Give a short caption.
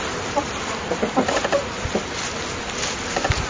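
Chickens clucking faintly in short, scattered calls.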